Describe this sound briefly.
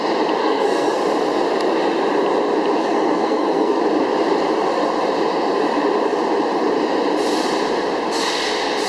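R46 subway train rolling into the station past the platform, a steady loud rumble of wheels on rail and running gear.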